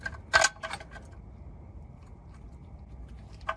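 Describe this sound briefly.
Hand-work clatter during an oil change: a few sharp clicks and knocks of metal and plastic.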